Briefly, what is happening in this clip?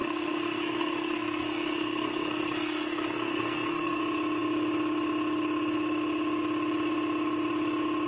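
Campbell Hausfeld 60-gallon twin-piston air compressor with a 3.2 hp single-phase electric motor, running steadily as it pumps an empty tank up through low pressure.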